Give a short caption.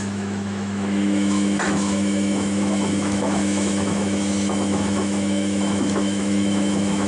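Samsung WF80F5E0W4W front-loading washing machine tumbling a wet wash.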